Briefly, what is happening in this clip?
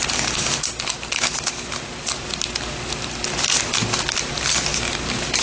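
Plastic Rubik's Cube being twisted by hand, its layers clicking and rattling as they turn in two quick flurries of moves. These are the turns of the beginner's-method middle-layer edge insertion algorithm.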